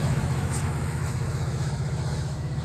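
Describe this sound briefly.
Train passing with a loud, steady low rumble.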